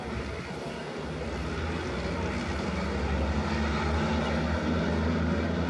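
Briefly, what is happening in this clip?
Diesel engines of racing trucks running on the circuit, a continuous drone whose pitch slowly rises and falls as the trucks accelerate and lift, with more than one truck at once.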